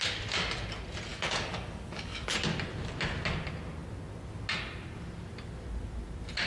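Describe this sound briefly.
A key rattling and clicking in an apartment door lock, in repeated bursts of sharp metallic clicks with short pauses between them. The key won't open the door because the inner lock has been bolted from inside.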